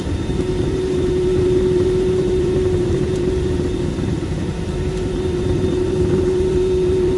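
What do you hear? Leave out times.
Cabin noise of a jet airliner moving along the ground.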